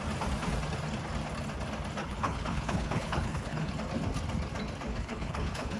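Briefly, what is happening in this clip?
Single-cylinder diesel engine of a công nông farm dump truck running steadily while the bed tips up to dump its load of sand.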